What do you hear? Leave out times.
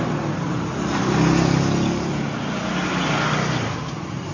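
A road vehicle passing on the street.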